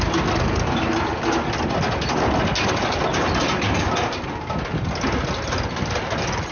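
Mahindra 275 DI tractor's diesel engine running as it moves with a trailer in tow, under a busy clatter of sharp clicks and rattles from the trailer and hitch. The noise eases a little about four and a half seconds in.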